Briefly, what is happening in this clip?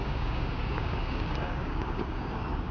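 Busy street ambience: a steady hum of road traffic with indistinct voices in the background.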